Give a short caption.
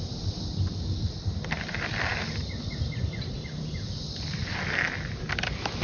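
Steady high buzz of summer insects, over a low rumble.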